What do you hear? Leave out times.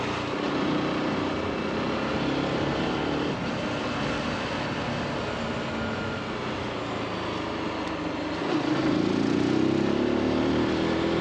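Zontes G1's single-cylinder four-stroke engine pulling the motorcycle along, under a steady rush of wind noise.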